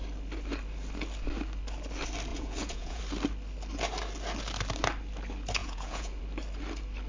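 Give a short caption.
Freezer frost being bitten and chewed in repeated crisp crunches, mixed with fingers scraping and gathering the powdery frost on a plate.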